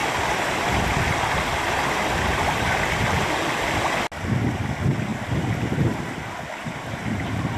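Floodwater running across a road, a steady rushing hiss. About four seconds in it breaks off abruptly and gives way to a lower, uneven rumble of moving water.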